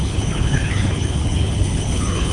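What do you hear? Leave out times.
Outdoor park ambience: a steady low rumble with scattered short bird chirps and a faint, steady high-pitched hum.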